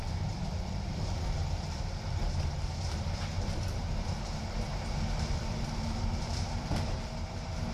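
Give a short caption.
Metre-gauge tram running along the track, heard from inside its passenger cabin: a steady low rumble from the wheels and running gear, with a few sharp clicks and knocks scattered through it.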